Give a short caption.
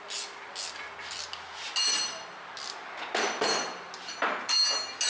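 Metal hand tools clinking and knocking: wrenches and sockets handled and set down on a metal tool cart, a string of irregular sharp clinks, some ringing briefly.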